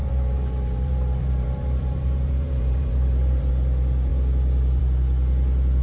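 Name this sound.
forklift engine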